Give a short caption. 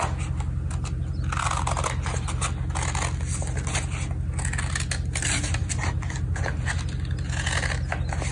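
Scissors cutting through a sheet of crayon-shaded paper in short, irregular snips, over a steady low hum.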